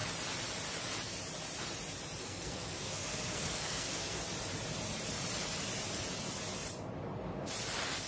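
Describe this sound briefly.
SATA RP spray gun at 2 bar spraying clear coat onto a car's body in long hissing passes.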